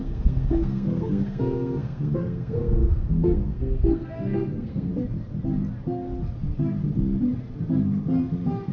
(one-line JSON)
{"title": "Feria Tristan Narvaja, Montevideo, Uruguay - mercadillo y guitarra", "date": "2011-03-25 13:21:00", "description": "We are wondering about the fleemarket of tristan narvaja. accompanied by a guitar player and his soft tunes. I like the transparent curtain.", "latitude": "-34.90", "longitude": "-56.18", "altitude": "23", "timezone": "America/Montevideo"}